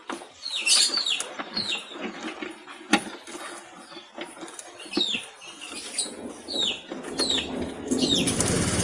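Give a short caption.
Small birds chirping repeatedly in short, high, falling calls.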